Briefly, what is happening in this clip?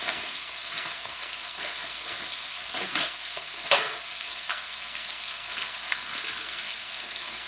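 Sliced onions frying in hot mustard and sunflower oil in a metal pot, a steady sizzle as they soften.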